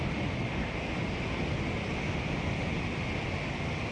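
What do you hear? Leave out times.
Tokaido Shinkansen bullet trains passing at speed.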